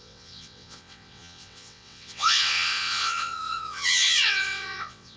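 Two loud, high-pitched cries: the first held at one pitch for about a second, the second, a moment later, sliding down steeply in pitch.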